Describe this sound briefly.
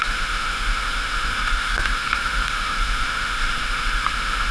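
Steady muffled rushing of a stream cascading over rocks, heard through a waterproof camera housing, with a few sharp clicks.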